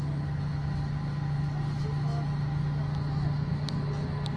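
Steady low hum of a ferry's engines, unchanging in pitch, with a couple of faint clicks near the end.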